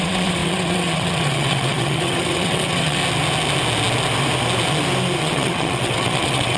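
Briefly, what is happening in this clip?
A 450 mm quadcopter's motors and propellers buzzing in flight, heard from on board.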